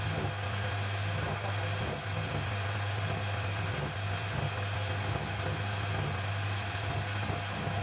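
Homemade metal lathe turning a steel shaft under a cutting tool: a steady low motor hum with an even hiss of the cut.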